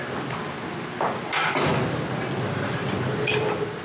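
Glass decanter and tumbler being handled: a few knocks and clinks, the loudest about one and a half seconds in, and a short ringing glass clink near the end.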